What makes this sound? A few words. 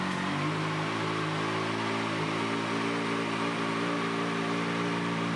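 motorcycle engine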